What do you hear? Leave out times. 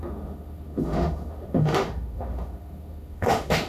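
Wooden boards being handled and set down: a series of hollow knocks and clacks.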